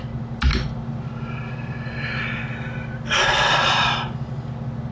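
A man's loud sigh, a breath out about a second long after a fainter breath in, sighing in exasperation after a failed step. A single sharp click comes under a second before it.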